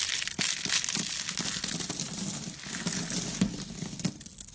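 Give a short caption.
Brittle dried craft clay being snapped and crushed by hand.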